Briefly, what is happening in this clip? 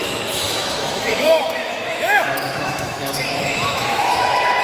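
Echoing gym ambience: indistinct voices of players and onlookers, with basketballs bouncing on a hardwood court.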